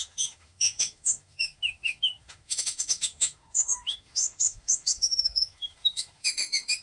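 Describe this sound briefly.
A caged male sunbird singing hard: rapid runs of high, sharp chirps and twittering notes with many clicky notes, broken by brief pauses. A few low thumps are mixed in.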